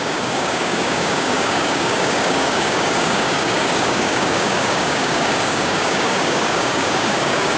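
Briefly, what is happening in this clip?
River rapids rushing over boulders.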